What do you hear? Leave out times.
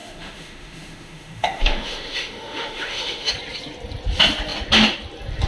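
Steel ladle stirring boiling water and vegetables in an aluminium kadai, sloshing and knocking against the pan.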